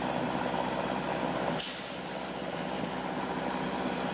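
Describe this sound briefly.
Robinson R22 helicopter running on the ground, its piston engine and rotor giving a steady drone.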